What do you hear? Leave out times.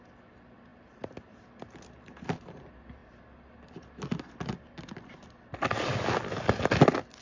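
Chunks of homemade para (paradichlorobenzene) moth bar being crumbled and crushed in the hands: scattered small cracks and crunches.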